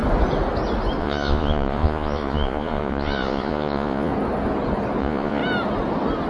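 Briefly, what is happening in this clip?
Steady noise of wind and surf, with a bird calling again and again in short, rising-and-falling cries, half a dozen times or so.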